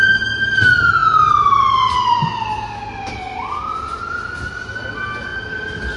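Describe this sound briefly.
Emergency vehicle siren heard from aboard a bus.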